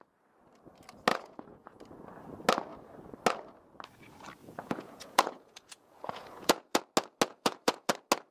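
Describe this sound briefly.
Gunfire from rifles and a handgun.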